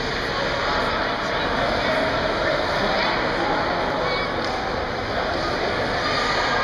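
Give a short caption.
Ice hockey game sounds in an echoing ice arena: sticks and puck clacking on the ice and boards.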